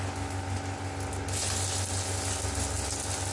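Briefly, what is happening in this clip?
Egg omelette frying in oil on a flat pan.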